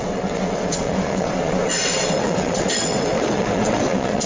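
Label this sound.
freight train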